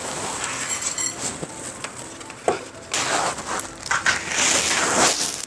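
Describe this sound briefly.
Dry cat kibble poured from a cup into a ceramic bowl, rattling against the bowl in several short bursts.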